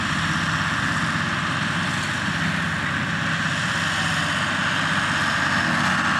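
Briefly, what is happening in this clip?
Diesel tractor engines working steadily under load as a John Deere 3050 pulls a trailed forage harvester chopping grass silage, with a steady high whine over the engine note.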